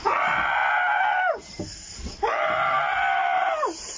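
A woman screaming: three long, high-pitched screams, each about a second long and trailing off downward in pitch, the third starting near the end.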